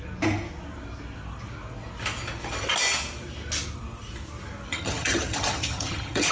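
Metal kitchenware clinking and knocking several times, loudest about two and a half seconds in and again near the end, over the faint sizzle of butter foaming in a pan.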